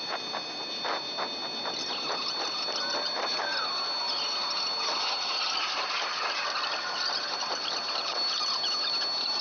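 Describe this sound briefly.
Shielded metal arc (stick) welding on a steel pipe.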